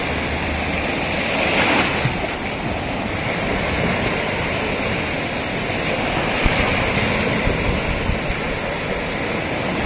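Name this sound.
surf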